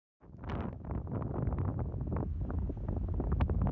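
Wind buffeting the microphone of a camera carried on a flying paraglider: a rumbling, crackling rush of airflow noise that cuts in abruptly about half a second in.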